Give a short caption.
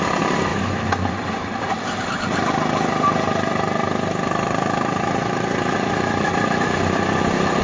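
Go-kart engine running hard through a lap, its pitch rising and falling with the throttle.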